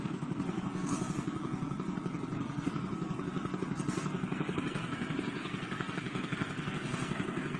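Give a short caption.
A vehicle engine running steadily close by at an even level, with a few faint clicks and clatters over it.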